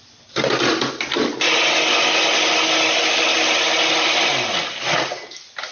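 Countertop blender puréeing raspberries with icing sugar. After a few knocks and clatters from handling the jar and lid, the motor starts about a second in, runs steadily for about three seconds, then winds down with falling pitch.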